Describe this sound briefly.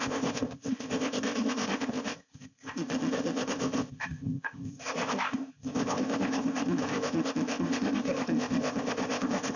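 Hand sawing through a wooden board with a thin saw blade: fast back-and-forth strokes rasping along a curved cut, stopping briefly a few times and starting again.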